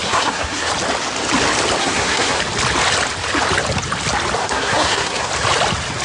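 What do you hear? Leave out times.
Shallow seawater sloshing and splashing around legs as someone wades through it, with wind buffeting the microphone in low gusts.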